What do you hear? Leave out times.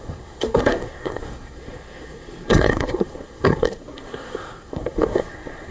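A few sharp knocks and thumps from things and the camera being handled and moved, with smaller clicks between.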